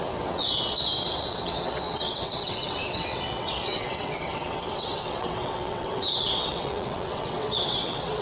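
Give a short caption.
Birds chirping and trilling in short, high, repeated phrases over a faint steady background hiss.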